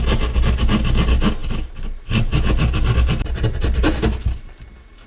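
A handheld power tool cutting an opening in drywall for a cable: a steady low hum with a rapid run of strokes. It dips briefly about two seconds in and stops shortly before the end.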